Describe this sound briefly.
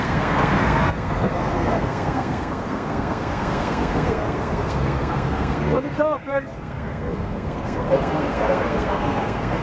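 Busy city street sound.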